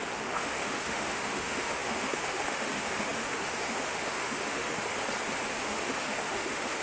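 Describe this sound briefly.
Small waterfall splashing steadily into a shallow pool, a constant rush of running water with no breaks or changes.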